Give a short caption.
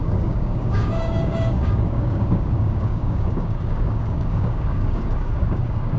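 Diesel railcar running, heard from the driver's cab.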